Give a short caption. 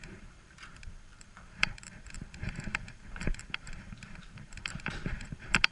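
Footsteps on a hard floor, irregular sharp taps, over a low rumble of clothing rubbing against a body-worn camera.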